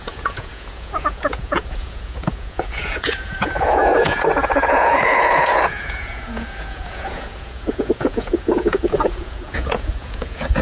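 A rooster crows once midway, a loud call of about two seconds, the loudest sound here. Around it, short knocks and scrapes of a knife cutting raw beef on a wooden board.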